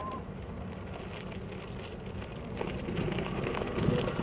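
Zero electric dual-sport motorcycle on a dirt track: its electric motor whines steadily and then fades out under half a second in. This is followed by the crunch and crackle of its tyres over gravel and dirt, which grows louder from about two and a half seconds in, and a lower whine comes back near the end.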